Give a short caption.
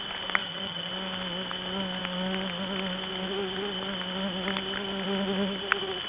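A flying insect buzzing close to the microphone.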